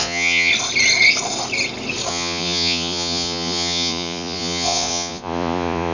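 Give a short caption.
Espresso machine steam wand hissing into a steel pitcher of chai and eggnog.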